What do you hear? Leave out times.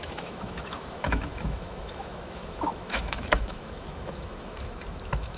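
Squirrels scrabbling.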